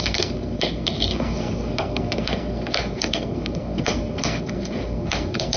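Irregular light clicks and taps of a small plastic plug-in stick knocking against a laptop's side ports as it is fumbled into the wrong port, with a cluster of quicker clicks near the end.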